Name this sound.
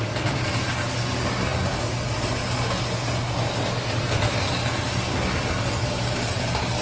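model train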